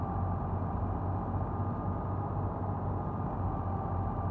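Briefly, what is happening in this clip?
New Holland Ghazi diesel tractor running a thresher off its PTO shaft: a steady, dense din of engine and threshing drum.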